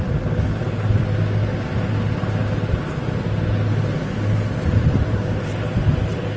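Steady low hum with a background noise haze and no clear events.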